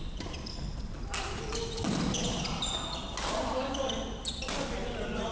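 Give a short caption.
Badminton rally: rackets striking the shuttlecock in quick succession.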